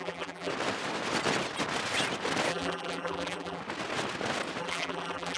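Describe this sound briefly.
Strong wind buffeting the microphone.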